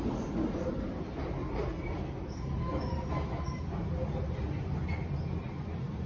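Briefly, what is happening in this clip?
1972 Stock Bakerloo line tube train running, heard from inside the carriage.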